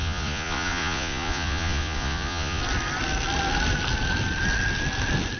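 Electric mountain bike's drive motor whining under load on a steep climb, its pitch rising slowly before it drops out just before the end, over a rough low rumble of wind and riding noise.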